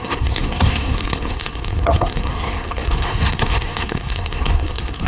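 Brush fire of burning spruce boughs crackling, with irregular sharp pops over a steady hiss. A short squeak about two seconds in.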